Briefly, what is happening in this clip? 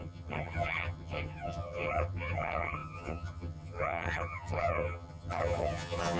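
Newborn Jindo puppies, three days old, squeaking and whimpering over one another.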